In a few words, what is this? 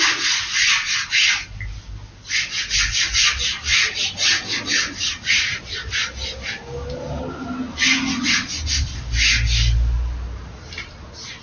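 scrub brush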